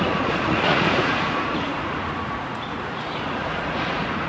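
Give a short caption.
Outdoor ambience: a steady hiss of wind and distant traffic, with small birds chirping now and then. A few louder gusts or rumbles rise over it.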